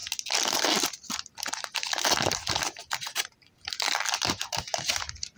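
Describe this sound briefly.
Foil wrapper of a 2020 Panini Prestige football card pack being torn open and crinkled, in three bursts of rustling, after a few light clicks of cards being handled.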